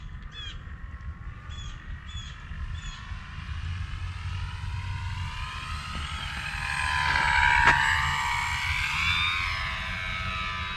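Electric motor and propeller of a Dynam Cessna 188 RC model plane whining in flight, with a bigger propeller fitted. It grows louder to a peak about eight seconds in as the plane passes, then eases off.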